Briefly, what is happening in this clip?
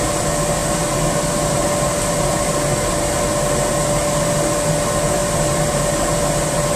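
Steady hum of boiler-room machinery running, with one clear steady tone over a constant rushing noise.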